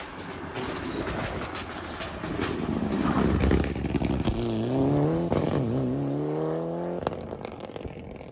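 Mitsubishi Lancer R4 rally car, a turbocharged four-cylinder, passing at speed and loudest about three seconds in. It then accelerates away, its engine climbing in pitch twice as it shifts up, before the note drops off about seven seconds in and fades into the distance.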